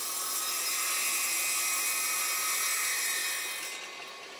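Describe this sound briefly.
Table saw running, its blade taking a shallow cove-cutting pass as a wooden block is fed across it at an angle along a clamped guide fence, the blade raised about a sixteenth of an inch for this pass.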